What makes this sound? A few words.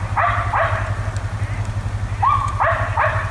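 dog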